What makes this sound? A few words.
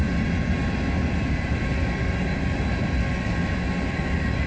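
freight train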